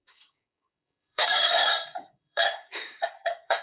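A person coughing: one loud, hard cough about one and a half seconds in, then a run of several shorter, weaker coughs.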